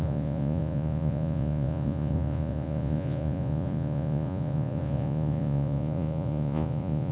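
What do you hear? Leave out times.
Steady low hum and rumble of room background noise, unchanging throughout.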